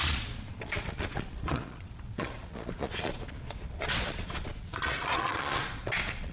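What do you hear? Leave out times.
A Veto Pro Pac MB2 tool bag being handled.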